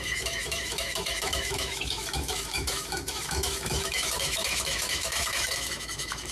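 Wire whisk beating pancake batter in a ceramic mixing bowl: a fast, steady run of scraping, clicking strokes as the wires hit the bowl, while flour is added, stopping shortly before the end.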